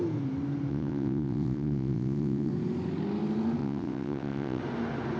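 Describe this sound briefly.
McLaren P1's twin-turbo V8 accelerating.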